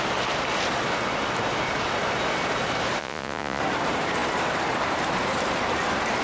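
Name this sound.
water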